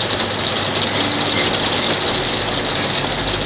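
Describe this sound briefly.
Hail falling and striking hard surfaces close by.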